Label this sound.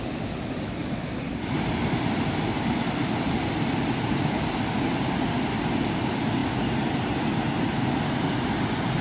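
waterfall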